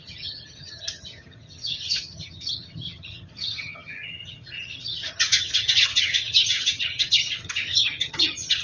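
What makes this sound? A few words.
birds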